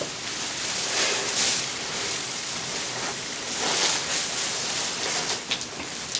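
Soft rustling of clothing as a person moves in close, over a steady hiss, then a few light clicks and taps of hands handling a cardboard shoebox near the end.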